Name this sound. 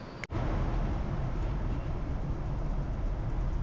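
train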